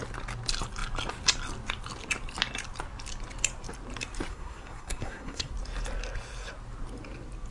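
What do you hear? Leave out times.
Close-miked eating of sea snails in chili sauce: biting and chewing the snail meat, with many sharp, irregular wet mouth clicks.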